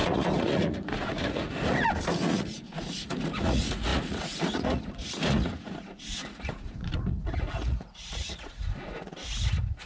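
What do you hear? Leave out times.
A trout let go over the side of a jon boat.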